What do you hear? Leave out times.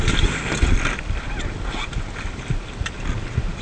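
Sailing dinghy under way: water washing along the wooden hull and wind on the microphone.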